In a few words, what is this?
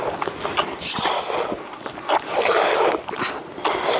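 hand milking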